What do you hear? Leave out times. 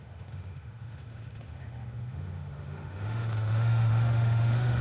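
Monster truck engines running loud.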